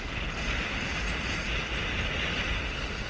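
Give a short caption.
Wind buffeting the microphone and water rushing past the hull of a Lightning sailboat under sail, with a couple of brief thumps.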